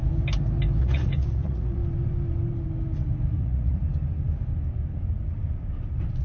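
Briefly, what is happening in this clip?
Interior of a truck cab on the move.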